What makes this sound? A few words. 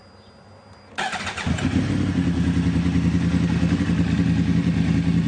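motorcycle engine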